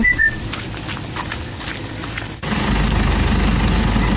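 A few light footsteps on wet gravel and mud, then, after a cut about two and a half seconds in, a steady low rumble.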